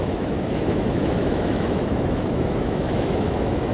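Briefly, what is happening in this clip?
Ocean surf breaking and washing up a sandy beach among rocks, a continuous wash of waves.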